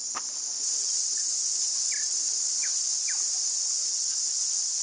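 Steady high-pitched insect chorus, with a few short falling chirps about two to three seconds in.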